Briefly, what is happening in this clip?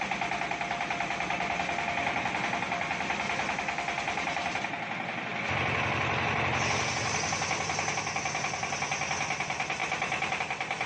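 Homemade circular sawmill running steadily, its large toothed blade cutting through wood with a continuous mechanical drone.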